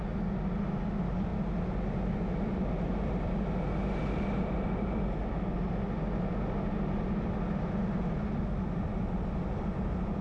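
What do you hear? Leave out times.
Car driving along a road.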